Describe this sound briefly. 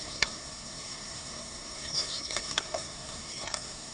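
Irregular sharp taps of raindrops falling on the wooden feeder stump and seed pile, sometimes several close together. A faint steady high whine runs behind.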